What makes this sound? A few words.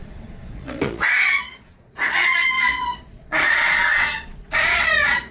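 puppy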